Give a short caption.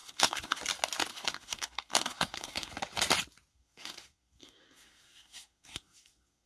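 Wax-paper wrapper of a repacked baseball card pack being torn open and crinkled.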